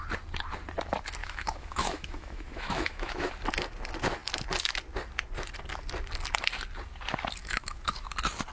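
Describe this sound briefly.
Close-up crunching and chewing of small crisp snack biscuits, dense sharp crunches throughout.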